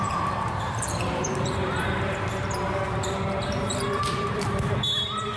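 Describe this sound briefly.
Volleyballs being struck and bouncing in a large echoing sports hall: many short sharp slaps of hands and arms on balls and balls hitting the floor, over the chatter of players' and spectators' voices.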